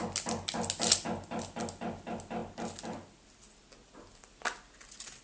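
A voice making a rapid, even run of short pitched sounds, about five a second, for about four seconds. About four seconds in comes a single sharp click as a plastic surprise egg snaps open.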